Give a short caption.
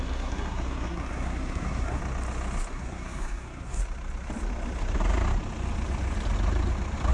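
Diesel farm tractor engine running steadily.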